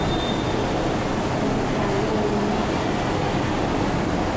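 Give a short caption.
A steady background hum and hiss.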